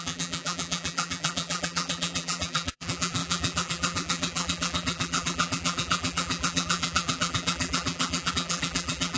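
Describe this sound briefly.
Scratch-built miniature two-stroke crosshead hot-bulb engine running fast and evenly, a rapid regular beat of firing strokes and clattering crosshead and valve gear.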